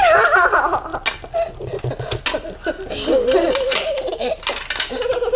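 Children giggling and laughing in fits, with a long, wavering vocal sound held near the end.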